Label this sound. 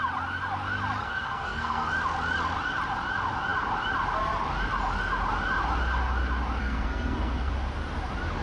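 police siren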